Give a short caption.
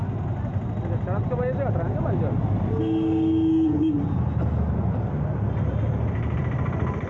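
JCB backhoe loader's diesel engine running amid crowd chatter.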